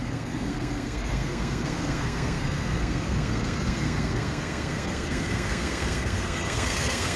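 City street traffic noise: a steady low rumble of vehicles, with a hiss that swells briefly near the end.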